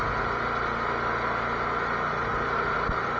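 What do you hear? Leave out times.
Cub Cadet lawn tractor engine running steadily at an even speed.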